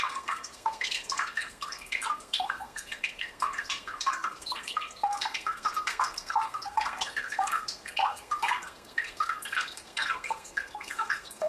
Lithuania, Utena, in the desolate well
some desolate well with stench of dead beaver inside